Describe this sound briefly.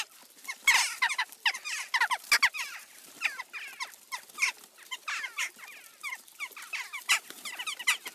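A flock of western jackdaws calling all at once.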